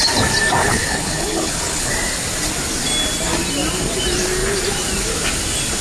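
Village outdoor ambience: scattered faint bird calls, some low and cooing, over a steady background hiss.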